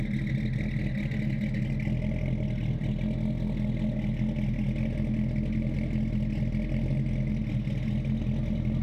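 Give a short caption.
The 1950 GMC pickup's 350 small-block V8, bored 60 over and fed by dual four-barrel carburettors, running at a low, steady speed as the truck drives slowly away.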